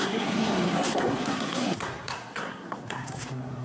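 Hammer tapping a steel chisel to trim wooden battens: a run of short, sharp knocks, most of them about one and a half to three seconds in, along with the clatter of wood being handled.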